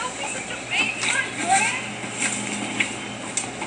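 Brief, indistinct vocal sounds from the hikers, with a few sharp taps scattered between them.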